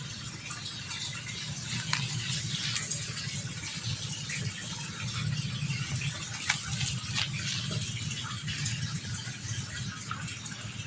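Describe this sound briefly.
Pond water running and splashing steadily, with many small splashy ticks and a low steady hum underneath.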